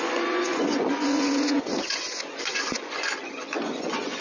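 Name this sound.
metalwork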